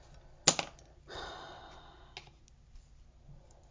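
A paintbrush worked on a plastic watercolour palette. There is a sharp tap about two-thirds of a second in, then about a second of soft scrubbing as the brush stirs paint in a well, then a small click.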